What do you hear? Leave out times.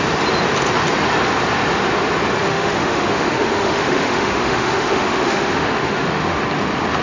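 Providence and Worcester freight train rolling away, a steady wash of wheel-on-rail noise that slowly fades as it recedes, with a few faint clicks.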